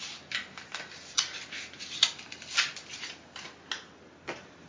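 A cardboard makeup box being opened by hand: irregular scrapes, rustles and small tearing sounds of cardboard and paper as the packaging is pulled apart. The handling sounds thin out in the last second or so.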